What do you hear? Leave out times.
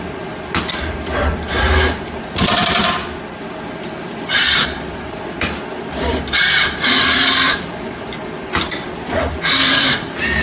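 Flexible parts feeder vibrating its tray so the metal zipper sliders on it rattle in short, loud bursts, several times over, with quieter mechanical clicks and clatter from the pick-and-place robots between the bursts over a low steady hum.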